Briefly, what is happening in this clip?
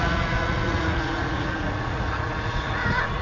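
OS 46AX two-stroke glow engine of a radio-controlled model airplane running in flight.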